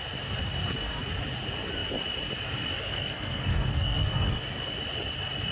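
Wind buffeting the microphone in a snowstorm: an uneven low rumble that swells about two-thirds of the way in and again near the end, under a steady high-pitched whine.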